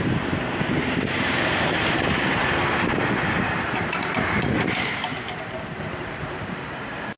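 Windstorm gusts buffeting the microphone as a bicycle rides along a street, mixed with the sound of passing traffic, swelling about four and a half seconds in as a van goes by. The sound cuts off suddenly just before the end.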